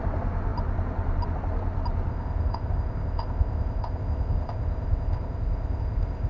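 Honda CB500X's parallel-twin engine running steadily, with a faint regular tick about one and a half times a second.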